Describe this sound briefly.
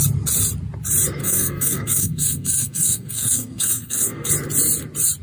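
Flat bristle brush scrubbing wet glaze back and forth over watercolour paper.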